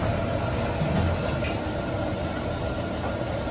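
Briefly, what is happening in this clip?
Ground pork frying in a wok over a gas wok burner: a steady loud rush of sizzling and burner roar with a low rumble.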